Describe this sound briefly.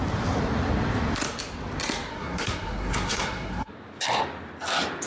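Tufted rug's backing cloth being pulled off the tufting frame's tack strips.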